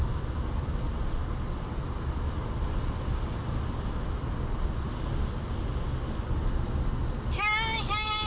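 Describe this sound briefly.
Steady low road and engine rumble of a moving car, heard from inside the cabin.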